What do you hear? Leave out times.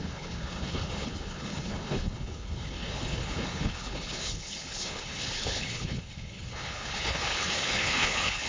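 Drummond M7 0-4-4T steam tank engine No. 53 drawing its carriages into the station: hissing steam and rolling wheels with a few clicks over the rail joints, growing louder as it nears.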